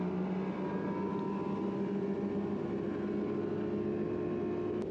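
Bass boat's outboard motor running steadily at speed, a constant engine drone. The tone drops away with a click near the end.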